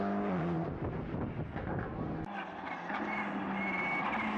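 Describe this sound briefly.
Rally cars' engines accelerating hard on a tarmac stage, a Renault Clio first and later a Škoda Fabia. The pitch climbs and drops back again and again as they shift up through the gears.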